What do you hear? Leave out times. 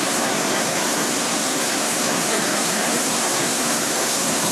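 Whitewater rushing steadily down a cascading waterfall over rock slabs and chutes, an even, unbroken rush of water.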